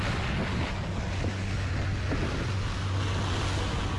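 Small motorboat running at speed: a steady engine hum under loud wind buffeting the microphone and the rush of water from the hull.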